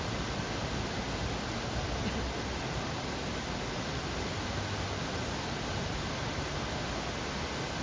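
Steady rushing of a large waterfall cascading off a bridge into the canal, an even, unbroken roar of falling water.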